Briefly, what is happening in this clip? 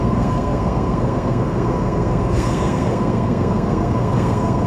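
Steady drone of a fishing boat's onboard machinery.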